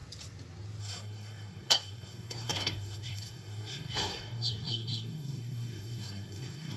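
Steel kitchenware clinking as chai is ladled through a strainer and poured between steel and ceramic cups, with one sharp metal clink about two seconds in and a few softer knocks after. A steady low hum runs underneath.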